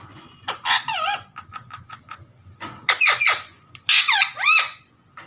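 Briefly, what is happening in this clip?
Indian ringneck parakeet giving a series of loud, shrill screeching calls, most of them in quick pairs. Runs of fast clicking fall between the calls.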